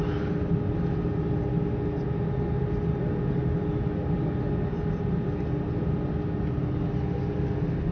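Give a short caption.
Airbus A320 cabin noise while taxiing: a steady rumble with a steady hum from the engines at idle and the air system.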